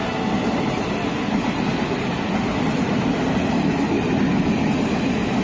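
Passenger train coaches running past close by at speed: a steady, loud rush of wheels on rails, with faint clicks now and then.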